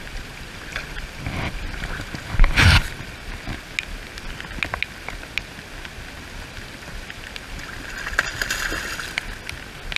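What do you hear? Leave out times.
Rain falling on a river: a steady faint hiss with scattered sharp ticks of drops striking the camera.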